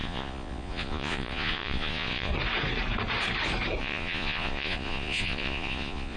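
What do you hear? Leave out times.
Paper towel rustling and crinkling as a carburetor body is wiped clean by hand, with small clicks and taps of the metal carburetor being handled.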